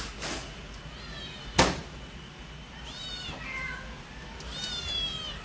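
Shelter cats meowing from their cages: a few separate high-pitched meows, a faint one early, then clearer ones about three and five seconds in. A single sharp knock about two seconds in is the loudest sound.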